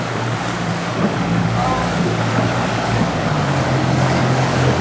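Outboard motor of a small inflatable boat running steadily, a low drone whose pitch shifts slightly a few times, under a constant rush of wind and water against the hull.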